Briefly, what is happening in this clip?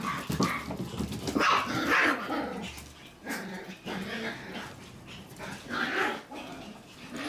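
Shiba Inu puppies barking and yipping as they play-chase, with scuffling of paws on a wooden floor.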